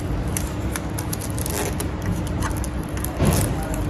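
Adhesive binding tape being peeled by fingers and tweezers from the edge of a resin 3D printer's LCD screen: faint rustles and small clicks, with a louder rustle about three and a half seconds in. A faint steady hum runs underneath.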